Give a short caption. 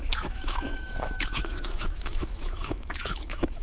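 Close-miked crunching of packed snow: a mouthful of snow being chewed.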